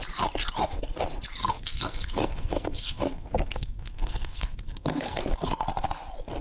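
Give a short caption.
Biting and chewing a lump of freezer frost: packed ice crystals crunching in the mouth, many quick crunches in a row without a break.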